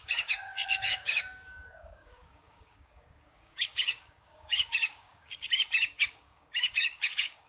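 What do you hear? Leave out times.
Young yellow-vented bulbuls calling in repeated bursts of rapid, high chirps.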